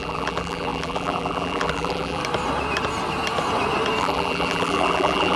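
Electric motor and gears of a 1/10-scale MST CMX RC crawler whining as it drives on asphalt. The whine rises in pitch as it spins up at the start, with tyre noise and scattered small clicks, growing louder as the car comes closer.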